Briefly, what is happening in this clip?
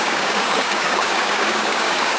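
Stream water flowing, a steady, even rush with no let-up and almost no deep rumble.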